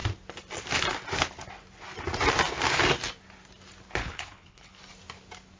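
Packaging being handled and rustled by hand, in several short bursts over the first three seconds and once more a little after four seconds.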